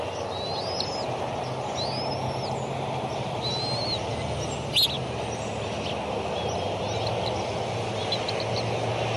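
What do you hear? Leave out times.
Birds chirping.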